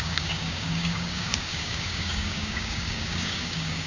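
A steady low engine hum, like a vehicle running, with a few faint sharp clicks scattered through it.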